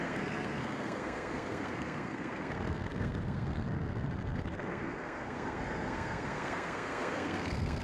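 Steady rush of wind over a camera riding on a Multiplex Heron RC glider in flight, with no motor tone: the glider is gliding under no power.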